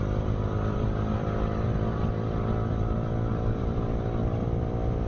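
Motorcycle engine running at a steady cruise, its note even throughout, over a constant rush of wind and road noise on the rider's microphone.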